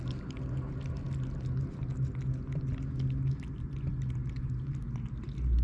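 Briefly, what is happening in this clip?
Several cats and kittens eating wet food together from a tray and bowl: a constant patter of small wet chewing and lapping clicks over a steady low hum.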